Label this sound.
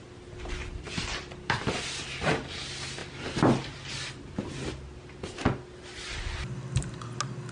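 exercise mat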